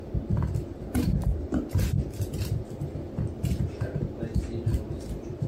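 A puppy scrabbling and pouncing on a mesh elevated dog cot while playing with a ball: irregular scratchy clicks and soft thumps, busiest around one and a half seconds in.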